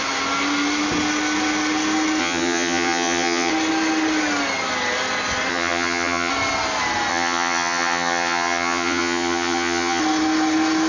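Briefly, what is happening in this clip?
Electric meat grinder's motor running with a steady whine.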